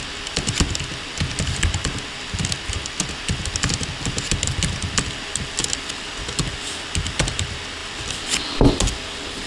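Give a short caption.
Typing on a computer keyboard: a run of quick key clicks.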